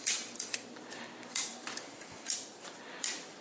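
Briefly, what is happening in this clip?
About ten sharp plastic clicks and snaps, spread irregularly, as a stack of 3D-printed face-shield headbands is prised apart by hand, the thin layers joining the stacked bands popping loose.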